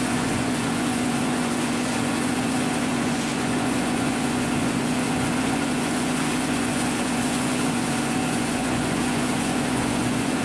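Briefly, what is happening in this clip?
Lobster boat's engine running steadily under way: a constant drone with a strong low hum.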